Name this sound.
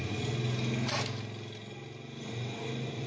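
vehicle engine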